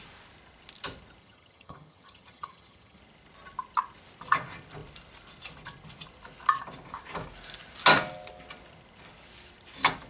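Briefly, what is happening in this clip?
Metal clinks, knocks and scrapes as an Opel Corsa D brake caliper is worked by hand back over new brake pads and disc. The knocks are scattered and irregular.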